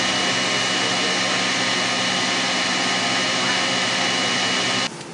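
SainSmart Genmitsu LE5040 laser engraver running as it burns a test pattern into painted plywood: a steady hum and hiss with several constant tones, which cuts off about five seconds in.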